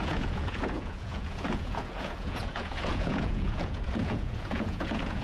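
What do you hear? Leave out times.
Water splashing and slapping against the catamaran's hull in quick irregular bursts as the boat sails at speed, over a steady low rumble of wind on the microphone.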